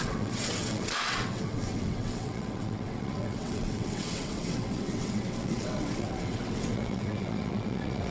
WLD, Bologna, Plenty Market, Via Monte Grappa
Bologna, Italy, 18 July 2010